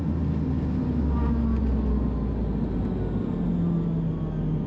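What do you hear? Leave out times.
BAe Jetstream 41's turboprop engines, heard from inside the cabin, running with a steady low drone.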